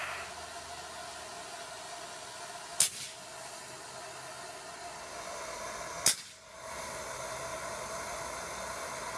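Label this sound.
test tube eruption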